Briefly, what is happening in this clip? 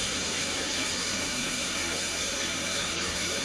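Poulan Pro lawn tractor engine running steadily at travelling speed, a constant hum with no break.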